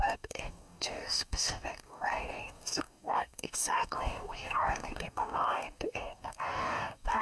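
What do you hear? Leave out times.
Inaudible ASMR whispering close to the microphone, spoken into a small open box cupped against the mouth, with many sharp mouth clicks between the syllables.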